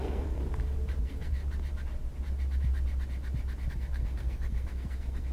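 Copic alcohol marker rubbed quickly back and forth on paper, a faint, even scratching of many short strokes, as the colour is layered and blended.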